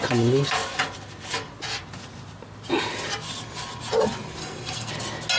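A furnace blower wheel's hub, seized on the motor shaft, is twisted back and forth to work it loose: scattered metal rubbing, scraping and clicking. A thump comes about four seconds in, and a sharp metallic clank with a brief ring about five and a half seconds in.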